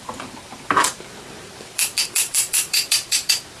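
A rapid run of about a dozen sharp ratcheting clicks, about seven a second, starting about two seconds in, as the threaded cap on the snorkel of an HG P408 1/10-scale RC Humvee is twisted in the fingers to unscrew it.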